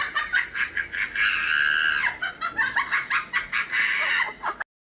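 Chicken clucking in quick repeated calls, with one longer held squawk about two seconds in. It cuts off suddenly near the end.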